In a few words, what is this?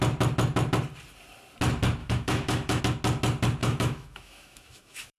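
rasp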